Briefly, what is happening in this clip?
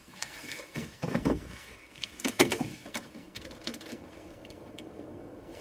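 Dashcam power cable being handled and tucked into the car's interior trim: scattered clicks, taps and rustles.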